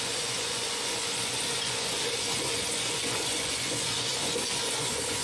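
Whole spices and fresh and dried chillies sizzling steadily as they fry in hot oil in a pot, with a spatula stirring and scraping a few times.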